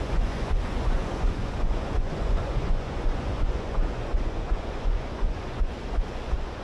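Steady rush of a fast mountain river, mixed with wind on the microphone, and the runner's footfalls as dull low thumps about twice a second.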